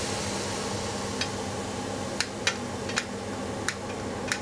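Banana slices sizzling in a frying pan while a lighter is struck about six times, each strike a sharp click, without catching: the lighter is failing to light.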